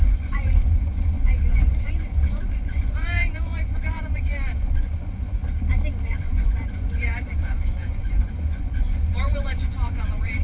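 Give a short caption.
Steady, low rumble inside a drag race car's cockpit as the car moves slowly, with a few faint, muffled voices now and then.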